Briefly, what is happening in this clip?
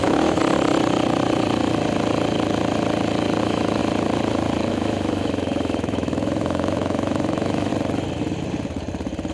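Quad (ATV) engine being ridden hard over sand dunes, its pitch rising and falling with the throttle.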